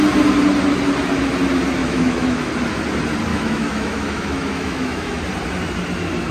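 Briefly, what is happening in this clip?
Alstom NS-16 metro train pulling into the station.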